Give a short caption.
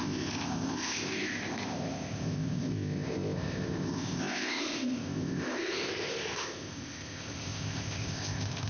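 A procession of motorcycles riding past, many engines running at once.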